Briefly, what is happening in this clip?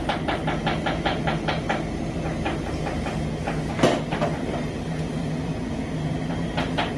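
Chunks of raw meat being handled and washed in large aluminium basins, with bursts of rapid clattering and a few sharp knocks over a steady low hum.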